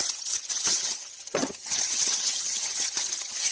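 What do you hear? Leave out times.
Plastic bubble wrap crinkling and rustling in irregular crackles as hands unwrap a small boxed cosmetic.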